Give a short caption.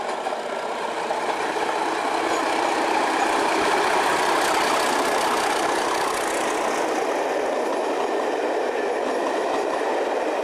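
Loco-hauled passenger train headed by a Class 37 diesel locomotive approaching and running alongside the station platform.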